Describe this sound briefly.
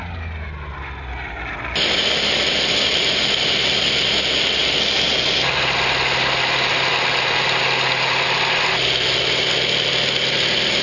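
Hawker Sea Fury's radial piston engine running hard, heard from inside the cockpit, its tone shifting several times through aerobatic manoeuvres.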